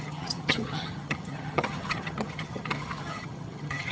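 Scattered light clicks and knocks over a low steady hum, with brief fragments of a voice in the background.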